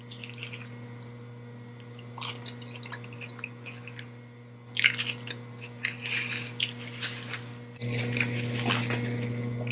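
Close-up chewing of a lettuce-wrapped burger: faint, wet, crunchy mouth sounds and small clicks, with a louder burst of chewing about five seconds in. A steady low hum runs underneath and steps up in level about eight seconds in.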